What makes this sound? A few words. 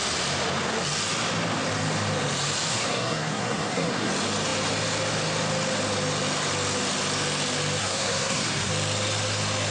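tractor engine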